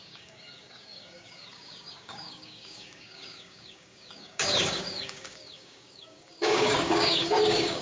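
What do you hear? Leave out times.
Chickens clucking and small birds chirping.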